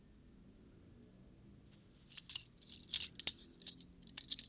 Sound effects > Other
Drop handcuffs in a carpet and manipulation with variations. Comica VM30 microphone and Zoom H6 Essential recorder.